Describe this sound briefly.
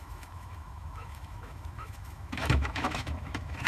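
A Labrador's paws knocking on a wooden board ramp and shed roof as she climbs.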